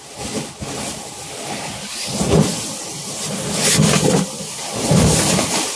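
Nylon shells of puffy sleeping bags rustling and swishing as they are carried and bundled in armfuls, with a few louder swishes in the second half.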